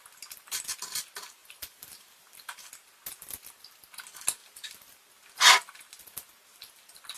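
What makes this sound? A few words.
sunflower seeds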